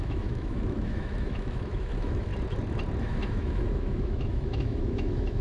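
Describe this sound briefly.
Steady wind rush on a GoPro HERO9 Black's microphone and bicycle tyres rolling on asphalt, with scattered light ticks.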